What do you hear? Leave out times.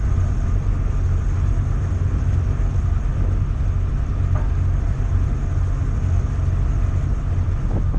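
Steady, heavy low rumble of a tugboat underway, its diesel engines running under a haze of wind noise.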